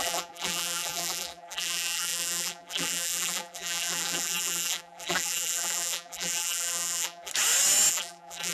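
Cordless power screwdriver backing out chassis screws in short runs of about a second each, about nine in all, the motor's pitch rising and falling within each run.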